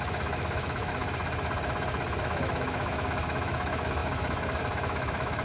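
Sonalika RX 50 DI tractor's diesel engine running steadily, driving the hydraulic pump as the tipping trailer's bed is raised to dump its load.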